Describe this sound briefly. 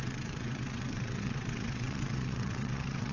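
Craftsman 26-inch two-stage snowblower's gas engine running steadily while the machine throws snow.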